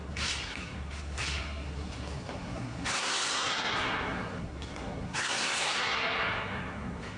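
Cordless power drill/driver run in two bursts of about a second and a half each, fastening the mounting hardware of a roof-rack awning, after a few light clicks and knocks.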